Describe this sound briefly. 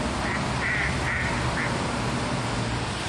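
Mallard quacking.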